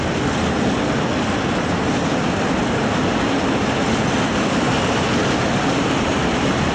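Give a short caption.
Freight train of flat wagons loaded with steel coils rolling past at speed, a loud steady noise of wheels running on the rails.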